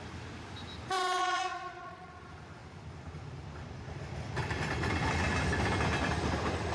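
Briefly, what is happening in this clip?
Metre-gauge passenger train hauled by an EMD diesel locomotive.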